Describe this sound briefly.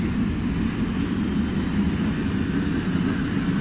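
Container freight train rolling past on the rails: a steady rumble of wagons and wheels on track.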